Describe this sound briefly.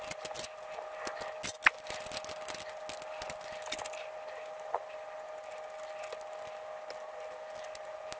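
Small brass and steel parts clicking, tapping and scraping as a brass base plate and a Wilesco D52 steam engine are handled and screwed together, over a faint steady hum.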